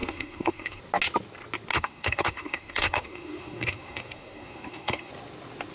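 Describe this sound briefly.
Upholstery fabric being handled by hand: irregular rustles and small sharp clicks as the fabric is pressed and folded into pleats around the tufting buttons.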